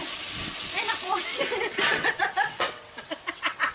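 A woman laughing out loud: a rushing noise at the start gives way to her voice, which breaks into a run of short laughing bursts in the second half that taper off near the end.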